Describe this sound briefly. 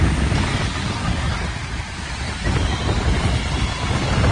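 Freight train wagons (covered hoppers, sliding-wall and container wagons) rolling past at close range: a loud, continuous rumble and clatter of steel wheels on the rails.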